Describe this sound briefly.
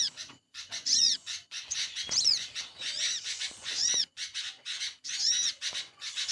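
Bird-lure recording of small garden birds calling together, a mixed track of spiderhunter, prinia and bulbul calls.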